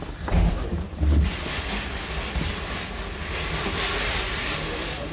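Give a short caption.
Handling noises from fitting a headliner inside a car cabin.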